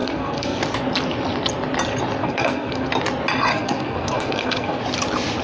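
Close-miked eating sounds of two people eating battered fried strips and rice: chewing and wet mouth sounds, with scattered small clicks of forks against the plates.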